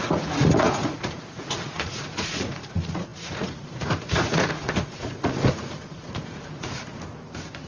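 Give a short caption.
Quilts and bedding rustling as they are folded and stacked on the floor.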